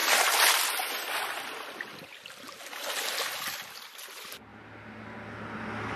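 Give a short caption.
Small lake waves washing against shoreline rocks, swelling and ebbing.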